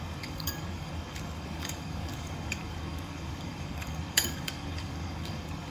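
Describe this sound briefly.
Metal utensil clinking and scraping against a bowl as food is scooped: scattered light clicks.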